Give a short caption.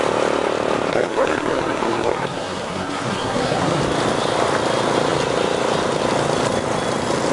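Motorcycle engines droning steadily on the move, the riding vehicle's own engine mixed with a convoy of motorcycles around it, with a few brief dips in the drone.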